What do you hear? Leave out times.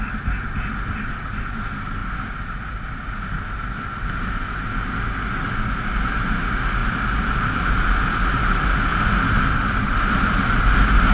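Honda Africa Twin XRV750 V-twin engine running under way, with wind rushing over the microphone.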